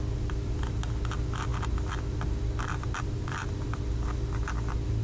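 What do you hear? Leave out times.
Soldering iron tip working flux and low-melt solder along a row of circuit-board pads, giving faint irregular scratching ticks. A steady low hum runs underneath.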